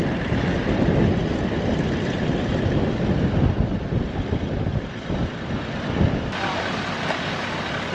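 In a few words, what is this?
wind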